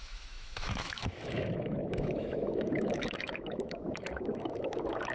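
Jumping feet-first into a river pool: a splash about half a second in as the camera plunges under, then muffled underwater rushing with bubbles crackling and fizzing around the mic.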